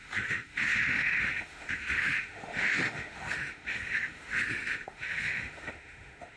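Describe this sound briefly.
Völkl skis carving turns on packed snow, a scraping hiss from the edges with each turn.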